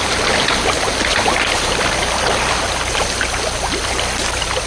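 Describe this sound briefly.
Water boiling in a large cauldron over a wood fire.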